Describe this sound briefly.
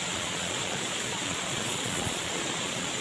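Waterfall pouring into a plunge pool: a loud, steady rush of falling and splashing water.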